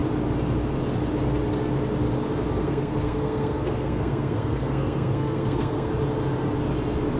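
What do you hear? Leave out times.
Steady machine hum with a low rumble, dotted with a few scattered clicks and light clatter.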